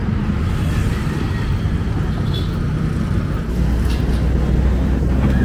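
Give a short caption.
Street traffic.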